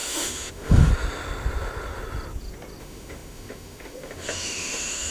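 Two short, hissy breaths close to the microphone, one at the start and one near the end, with a low thump about half a second in.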